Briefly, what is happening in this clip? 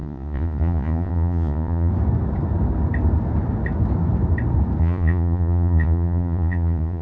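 Tesla Model Y on the move: a steady low road and tyre rumble, with no engine note.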